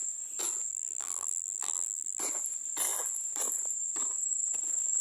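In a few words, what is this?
footsteps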